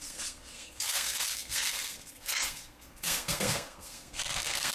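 Clear plastic wrapping crinkling and rustling in irregular bursts as it is handled, with a dense run of crackling near the end.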